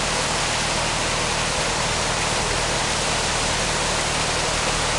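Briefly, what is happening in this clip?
A domestic duck quacking.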